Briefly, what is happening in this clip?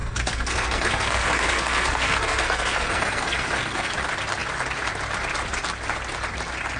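Audience applauding.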